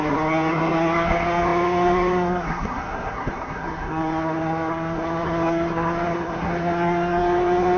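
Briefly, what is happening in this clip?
Audi TT RS's turbocharged 2.5-litre five-cylinder engine accelerating hard. Its note climbs steadily.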